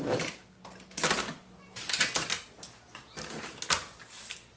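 Blade slitting the packing tape along the seam of a cardboard box, a series of short scratchy strokes, followed by the cardboard flap rustling as it is pulled up.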